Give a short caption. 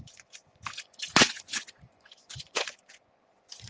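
Sealed pack of football trading cards being torn open by hand, its wrapper crinkling and crackling irregularly.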